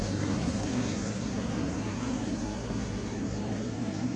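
A motor engine running steadily at an even pitch.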